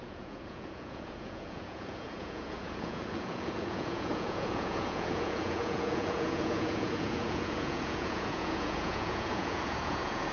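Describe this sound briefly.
A Siemens Desiro Classic (class 642) diesel multiple unit running slowly past on the track. Its engine drone carries a steady whine.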